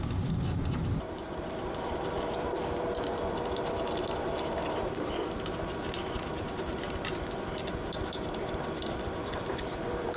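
Small metal clicks and scrapes from an Allen key working loose the screws that hold a tweeter in a speaker's front baffle. The clicks are scattered and irregular, and come thickest from about two seconds in.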